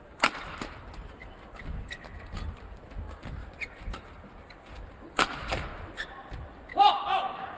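Badminton rally: sharp cracks of rackets striking the shuttlecock at irregular intervals, the loudest a little under half a second in and twice about five seconds in, with lighter hits between them. A brief vocal cry comes about six and a half seconds in as the rally ends.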